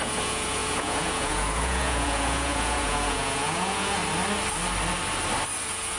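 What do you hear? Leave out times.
Large vertical band saw cutting through timber, the blade's pitch wavering up and down as it works through the wood in several separate passes, over the steady running hum of the saw.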